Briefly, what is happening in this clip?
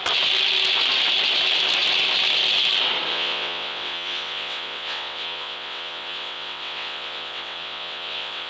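Large circular sawmill blade cutting lengthwise through an ash log with a loud, steady, high whine.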